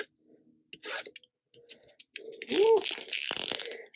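Paper being handled on a desk: a few soft taps and rustles, then a louder burst of paper rustling in the last second. A short voiced sound comes just before it.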